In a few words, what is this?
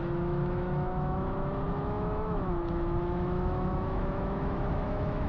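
car engine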